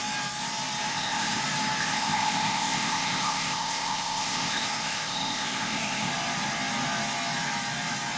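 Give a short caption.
Angle grinder grinding steel bar stock, a steady whine with the hiss of the disc on metal.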